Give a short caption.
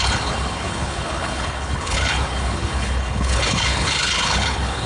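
Propane Hyster forklift engine running steadily, rising in two spells of louder hiss and whine as its hydraulics lift the front of a heavy truck chassis.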